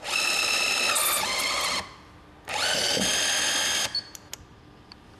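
Böllhoff E-PSG electric installation tool driving a HELICOIL coil thread insert into a tapped hole: its motor whines in two runs of about a second and a half each, with several steady tones and the pitch dropping partway through the first run. A few light clicks follow.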